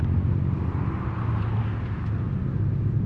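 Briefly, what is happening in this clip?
A steady low engine hum with general street noise.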